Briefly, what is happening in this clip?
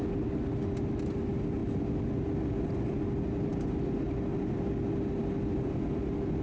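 Cabin noise inside an Airbus A320-232 on final approach: a steady rumble of airflow and its IAE V2500 engines.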